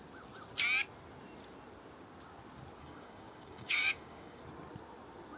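Tufted titmouse calling twice from the tree, about three seconds apart. Each call is a thin, high note followed by a harsh, buzzy scold.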